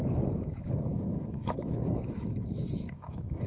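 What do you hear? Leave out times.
Water sloshing against a small boat's hull with wind rumbling on the microphone, a steady low noise.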